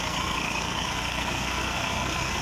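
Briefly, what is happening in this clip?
Massey Ferguson 240 tractor's three-cylinder diesel engine running steadily while driving a wheat thresher, with a faint whine that drifts slowly up and down in pitch.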